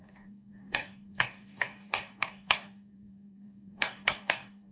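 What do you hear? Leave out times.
Kitchen knife chopping carrots on a wooden cutting board.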